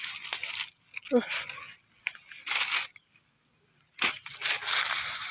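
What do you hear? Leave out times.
Crackling and rustling of dry bamboo leaves and twigs as a person pushes through a bamboo thicket.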